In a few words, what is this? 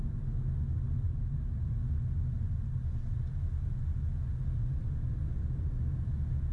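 car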